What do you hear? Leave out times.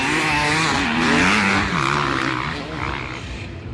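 Motocross bikes racing past one after another, their engines revving hard. The pitch climbs and drops back again and again with each gear change, and the sound swells and fades as each bike passes.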